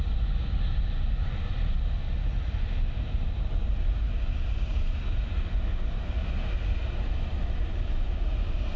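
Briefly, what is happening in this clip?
Four Lotarev D-18T turbofan engines of an Antonov An-124-100 at takeoff power during its takeoff roll: loud, steady jet noise with high whining tones.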